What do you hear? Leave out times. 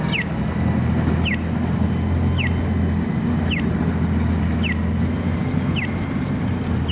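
Accessible pedestrian crossing signal chirping during the walk phase.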